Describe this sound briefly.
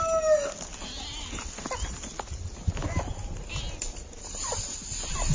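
A rooster crowing.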